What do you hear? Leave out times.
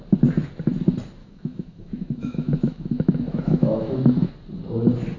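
Low, uneven rubbing and rumbling handling noise from a handheld camera being carried along, with scattered soft knocks.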